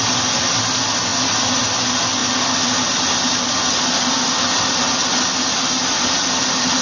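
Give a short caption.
Vertical band resaw running steadily with its blade cutting lengthwise through a large timber beam, a continuous mechanical whine and hiss.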